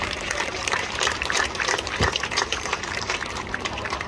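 A small audience applauding, with separate hand claps that can be picked out, and one low thump about two seconds in.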